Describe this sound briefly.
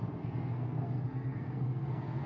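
Race car engines, among them a winged dirt-track car, running laps around a dirt oval during practice.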